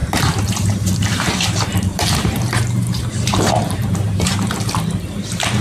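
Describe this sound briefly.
Wet squelching and irregular knocks of a plastic spatula stirring marinated chicken pieces in a plastic basin, working the marinade through the meat, over a low steady hum.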